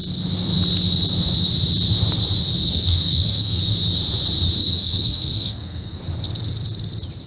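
Insects chirring in a steady high-pitched trill. The loudest part of the chirring stops about five and a half seconds in, and what remains fades out.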